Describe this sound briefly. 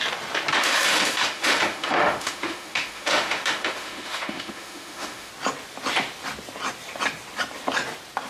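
Handling noise from a wooden table-top frame being shifted about on a kraft-paper-covered workbench: paper rustling and wood scraping, with scattered clicks and knocks.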